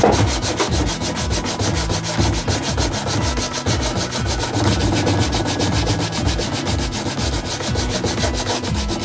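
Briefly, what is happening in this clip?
Canvas cloth rubbed quickly back and forth along a stitched vegetable-tanned leather strap, a steady run of short rubbing strokes.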